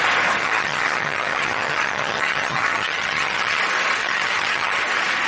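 Large seated audience applauding steadily in a big hall.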